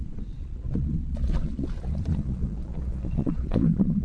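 Wind rumbling on the microphone aboard a small open boat, with a run of short, sharp knocks starting about one and a half seconds in.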